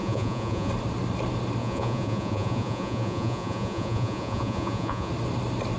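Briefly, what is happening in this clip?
Tosa nakiri knife chopping green bell pepper on a wooden cutting board.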